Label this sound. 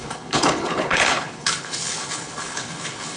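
frying pan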